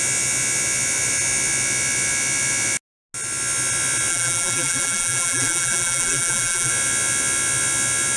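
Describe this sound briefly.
Small electric liquid-circulation pump running steadily with a buzzing hum and several high whining tones.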